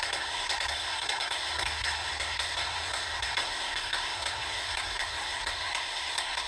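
Steady FM static hiss from an XHDATA D-808 portable radio's speaker as it is tuned through the bottom of the FM band, around 85 to 88 MHz, with no station coming in: the band there is empty.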